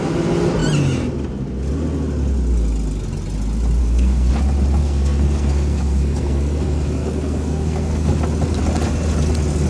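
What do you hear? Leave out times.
Four-wheel-drive vehicle's engine pulling up a steep, rough dirt track, heard from inside the cab, with scattered knocks and rattles from the rough ground.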